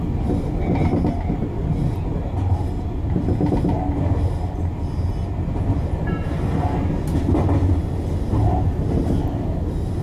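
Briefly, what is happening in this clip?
Electric commuter train running along the line, heard from inside the carriage: a steady rumble of motors and wheels, with repeated clicks and clatter of the wheels over the rails.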